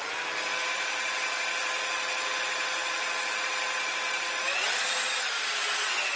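Drill spinning a Pelton turbine's generator motor under the load of a 12-volt heater, with a steady whine. The whine climbs to speed at the start, dips and surges about five seconds in, then settles a little higher.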